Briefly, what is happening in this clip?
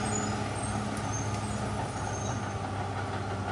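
Caterpillar D6R XL bulldozer's diesel engine working under load as it pushes soil and brush, its pitch rising and falling.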